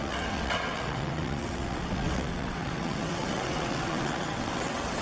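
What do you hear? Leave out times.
Steady workshop machinery noise: a low hum under a broad, even rush, with a couple of faint clinks.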